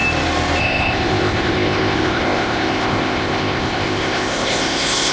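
Large engine running steadily, from the tree crew's truck and wood chipper rig.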